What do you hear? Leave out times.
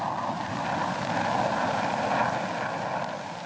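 Jet aircraft engine noise, a steady rushing with a faint whine.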